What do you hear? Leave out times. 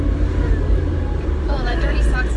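Steady low rumble of a car's road and engine noise, heard from inside the cabin while driving.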